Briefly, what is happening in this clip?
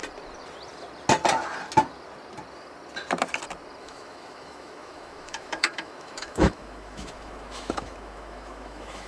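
Scattered clicks, knocks and clinks of camp gear being handled: a hose fitting under the van, a metal pot and wooden cabinet shelves, over steady background noise.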